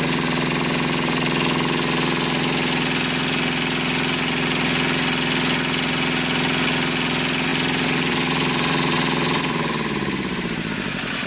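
Two-cylinder Yanmar Thermo King diesel engine of a homemade standby generator running steadily; about nine and a half seconds in it is switched off, and it winds down with falling pitch to a stop near the end.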